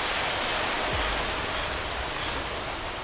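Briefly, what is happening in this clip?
Ocean surf.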